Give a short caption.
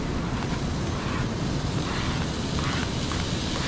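Sausage and onion frying in a small pan on a camping gas stove.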